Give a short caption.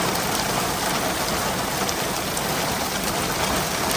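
Steady rain falling.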